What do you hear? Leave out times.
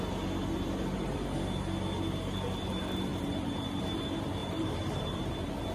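Steady drone of a waste LDPE film washing and pelletizing line running: electric motors and machinery humming together, with a thin high whine over it.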